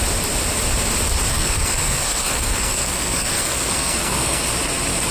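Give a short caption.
Heavy monsoon rain falling, a steady even hiss with a steady high-pitched drone above it.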